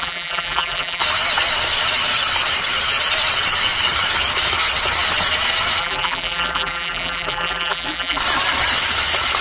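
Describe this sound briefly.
Radio-controlled car's drivetrain, its motor and gears whirring steadily as it drives over dirt and grass.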